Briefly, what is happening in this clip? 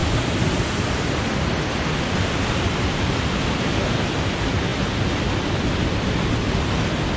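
Rushing water of the Spouting Rock waterfall close by, a loud, even hiss.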